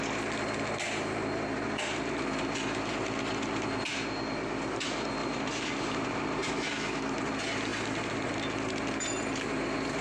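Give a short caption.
Fishing boat's engine running with a steady drone.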